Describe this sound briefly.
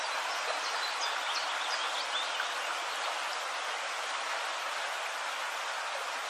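Birds chirping in a few short bouts over a steady hiss of water.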